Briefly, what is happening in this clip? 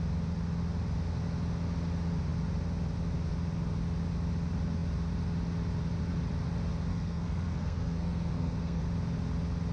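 Piper Warrior II's four-cylinder Lycoming engine and propeller running steadily in flight, a constant drone heard from inside the cabin.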